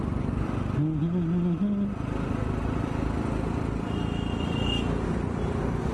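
Scooter riding through city traffic: steady engine and road noise with wind rushing over the rider's microphone. About half a second in, a brief low wavering hum rises over it for about a second.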